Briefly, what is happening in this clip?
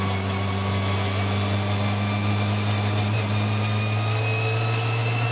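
Racing car engine heard from inside the cockpit, running at steady moderate revs at low speed. Its note rises slightly.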